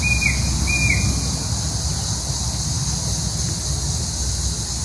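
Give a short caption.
Garden ambience: a steady high-pitched insect drone over a low rumble.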